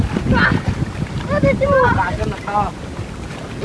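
Several boys shouting and laughing in short excited bursts, over a low rumble of wind on the microphone.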